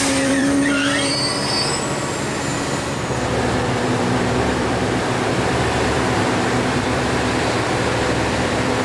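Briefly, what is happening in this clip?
Track-tamping machine running as it rolls slowly along the rails, a steady machine hum throughout.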